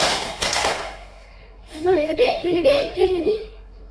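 A young girl laughing in a run of short, rising-and-falling giggles for about two seconds. Before the laughter, in the first second, there is a loud, brief rush of noise.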